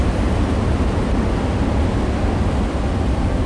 三間村, Changbin Township - sound of the waves
sound of the waves, Great wind and waves
Zoom H2n MS+XY
Changbin Township, 花東海岸公路, 9 October 2014